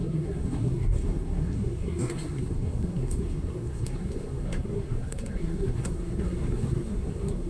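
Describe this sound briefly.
Cabin rumble of an Airbus A330-900neo rolling on its landing gear as it slows and turns off the runway after touchdown: a steady low rumble with occasional light knocks and rattles.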